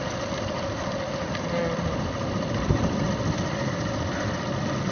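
Motorcycle engine running as the bike rolls slowly over concrete, with a steady rumble and one short knock about three seconds in.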